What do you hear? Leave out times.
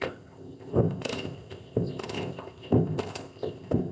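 Tie-down chain rattling.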